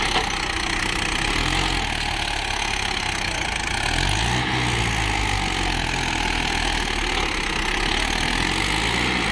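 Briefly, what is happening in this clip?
Swaraj tractors' diesel engines working hard in deep sand while a tractor hauls a trailer, the wheels digging in. The engine note rises and falls several times as the load comes and goes.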